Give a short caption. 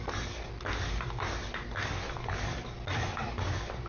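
Wooden rolling pin rolling out bread dough on a floured marble countertop: irregular light knocks and rubbing as the pin is pushed back and forth.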